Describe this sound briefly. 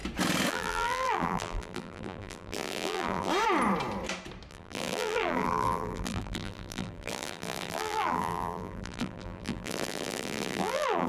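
Pneumatic impact wrench working the nuts of a tractor rear wheel.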